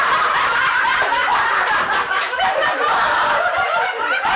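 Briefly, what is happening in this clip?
A woman crying out loudly in distress: high-pitched wailing sobs that break out suddenly and go on without a pause.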